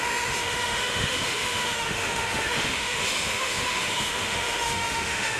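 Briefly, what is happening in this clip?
Heavy road traffic with large intercity buses running close by, engine noise under a steady high whine.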